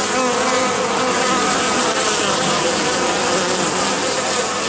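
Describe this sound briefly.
Honey bees buzzing at the entrance of a wild colony's nest in an old wooden box, a steady hum of many wings with brief louder buzzes now and then.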